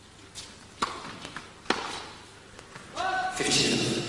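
Tennis ball struck by rackets: a sharp hit about a second in and another just under a second later, echoing in an indoor arena. Near the end a loud shouted call rings out, the loudest sound here.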